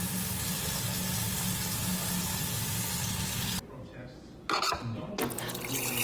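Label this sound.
water tap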